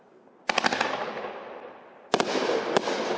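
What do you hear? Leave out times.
Winda P5418A 'LOL' nine-shot consumer firework cake firing its aerial shells.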